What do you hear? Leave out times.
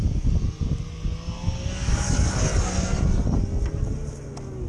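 A motorcycle passing on the track.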